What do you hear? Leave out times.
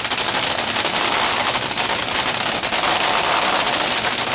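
Top Fuel dragster's supercharged nitromethane Hemi V8 running during warm-up, a loud, harsh crackling rattle.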